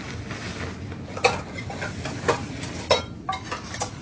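Cookware and utensils clinking and knocking while food is cooked in a pan: about five short sharp knocks spread over three seconds, over a low steady background noise.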